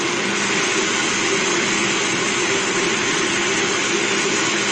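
Countertop blender running steadily at full speed, its motor whirring as it purées a full glass jar of tomato salsa.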